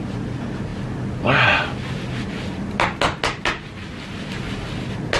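Two quick runs of four sharp clicks, one midway and one near the end, over faint room tone, with a short breathy voice sound about one and a half seconds in.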